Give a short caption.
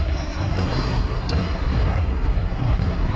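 Basketball bouncing repeatedly on a hardwood gym floor, mixed with short high-pitched squeaks of sneakers as players run.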